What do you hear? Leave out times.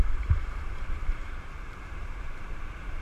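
River water rushing over shallow rapids around an inflatable kayak, a steady hiss over an uneven low rumble. A few brief thumps.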